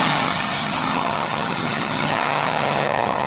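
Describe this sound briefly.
Embraer ERJ-195's twin GE CF34-10E turbofan engines at full takeoff thrust as the jet rolls and climbs past.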